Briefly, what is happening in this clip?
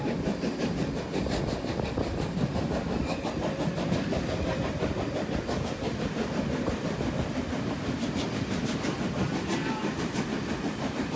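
Two steam trains running side by side on parallel tracks, heard from aboard one of them: wheels clattering over the rails amid steam locomotive exhaust.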